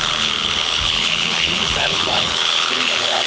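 Electric sheep shears running with a steady high buzz, their clipper blades shaving the hair off a deer hide.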